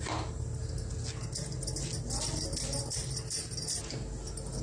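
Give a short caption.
A butter knife scraping butter across slices of white bread in quick, scratchy strokes, with a few light clicks, over a steady low hum.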